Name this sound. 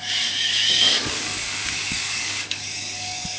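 robot arm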